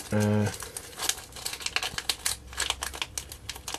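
Small clear plastic parts bag crinkling as fingers open it and dig inside, a quick run of crackles.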